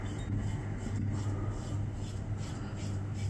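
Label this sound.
safety razor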